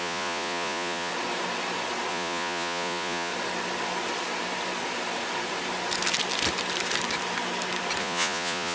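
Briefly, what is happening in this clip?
Sheet-metal repair panel being handled and fitted.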